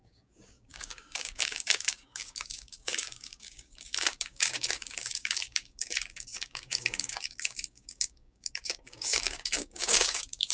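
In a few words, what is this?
card pack wrapper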